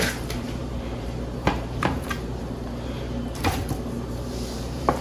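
Metal kitchen tongs clicking and tapping lightly against a disposable aluminium foil pan while picking up sauced chicken drumsticks: a handful of faint, separate clicks over a low steady hum.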